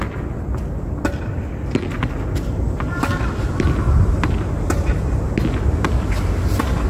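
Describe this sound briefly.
A ball being hit against a wall in a steady rally.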